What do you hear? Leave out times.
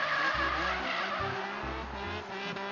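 BMW E36 drift car sliding sideways: engine held high in the revs while the rear tyres squeal and skid.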